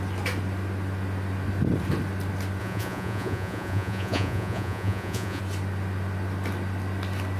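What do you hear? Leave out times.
A steady low machine hum with a thin high whine runs under scattered small clicks and soft knocks as spiced meat is handled and laid into a cloth- and banana-leaf-lined cooking pot.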